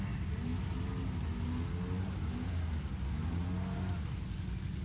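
Side-by-side UTV engine revving up and down several times under load in deep mud, its spinning tyres churning and throwing mud.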